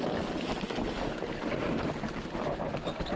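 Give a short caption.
Electric mountain bike riding over a leafy dirt forest trail: tyres rolling on dirt with frequent knocks and rattles from the bike over bumps, and wind rushing on the handlebar camera's microphone.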